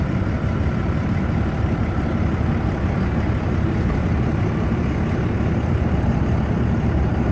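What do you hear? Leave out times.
A steady, even mechanical hum, like an idling engine, at a constant level with no distinct events.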